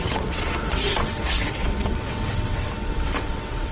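Paper photographs rustling and sliding against each other as a hand leafs through a stack of them, in a few short, scattered rustles, most of them in the first second and a half.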